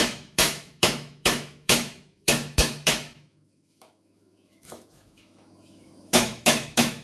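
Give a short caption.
Kitchen knife chopping lemongrass stalks on a thick round wooden cutting board.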